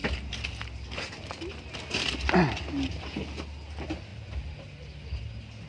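Dry leaf litter crackling and rustling in irregular sharp snaps, thickest in the first half, as goats move over it. About two and a half seconds in there is one short call that falls steeply in pitch.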